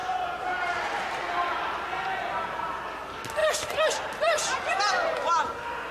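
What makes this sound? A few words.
boxing punches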